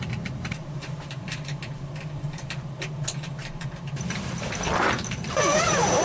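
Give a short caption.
A steady low hum with scattered clicks and taps of gear being handled.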